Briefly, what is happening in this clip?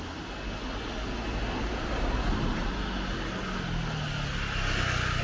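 A car drives past on a city street.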